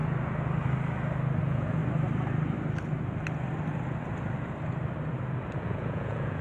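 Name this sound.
ambient noise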